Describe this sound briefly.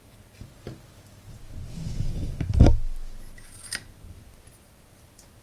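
Handling noises: a brief rustle.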